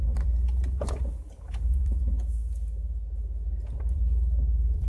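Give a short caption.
A Jeep crawling over a rough, muddy woodland trail, heard from inside the cab: a steady low engine and drivetrain rumble with scattered knocks and rattles as the body bumps over the ground.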